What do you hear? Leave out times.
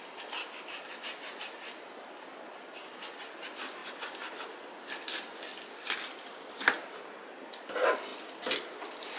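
Kitchen knife skinning a sea bream fillet on a bamboo cutting board: soft scraping and squishing of the blade along the skin.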